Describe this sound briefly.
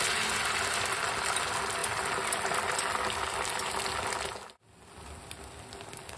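Beaten egg with onion, green chilli and curry leaves sizzling loudly as it hits hot coconut oil in a non-stick pan, the sizzle slowly dying down as the omelette sets.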